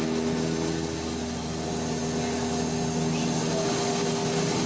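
Cabin drone of a Bombardier Dash 8-100 turboprop in flight, heard from a seat beside the propeller: a steady hum of several even propeller tones over the rush of airflow.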